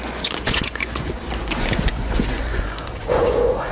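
Handling noise of a handheld camera being moved about, with a low rumble and a quick run of small sharp clicks and rattles over the first two seconds, then a short vocal sound a little past three seconds in.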